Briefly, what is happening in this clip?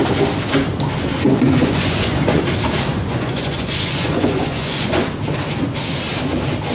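Foam applicator pad rubbed in quick repeated strokes along the ribbed plastic slats of a car's front grille, a steady scratchy rubbing.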